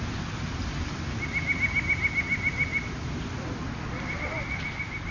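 A bird gives two rapid trills of evenly repeated notes, at about seven notes a second: one about a second in, the other near the end. Under them is a low, steady rumble of outdoor background noise.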